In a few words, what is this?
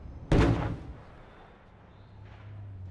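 blast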